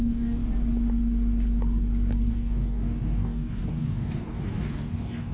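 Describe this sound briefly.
Electric train heard from inside the carriage: a heavy low rumble with a steady hum.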